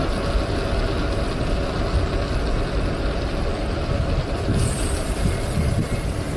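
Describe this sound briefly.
Steady low rumble of wind and rolling noise from a moving bicycle.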